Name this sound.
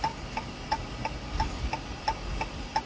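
car indicator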